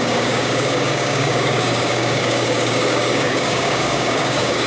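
Walk-in cooler evaporator fans running close by: a steady whir of moving air over a constant low motor hum, with the refrigeration system in operation.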